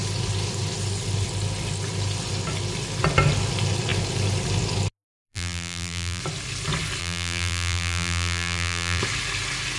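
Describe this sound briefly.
Breaded chicken pieces deep-frying in hot oil in a steel pot, a steady bubbling sizzle.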